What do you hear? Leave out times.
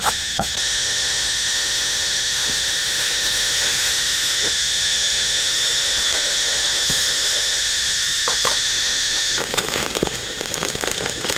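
Steady high-pitched chirring of an insect chorus.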